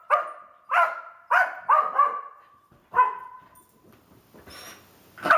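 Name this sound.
dog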